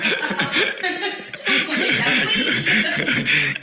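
Two men laughing together, a loud, continuous run of chuckles in quick bursts.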